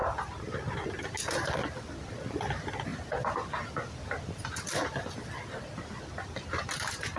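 Chukar partridges moving about: faint, irregular scratching and ticking in short clusters, about half a dozen over the stretch, the sharpest a little after the halfway point.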